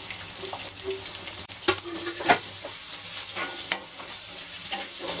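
Freshly added diced onions sizzling in hot oil in a metal kadhai, stirred with a wooden spatula that knocks against the pan a few times.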